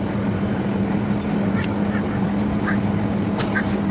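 Dry leaves and stems being plucked by hand, giving a few brief crackles and snaps over a steady low hum.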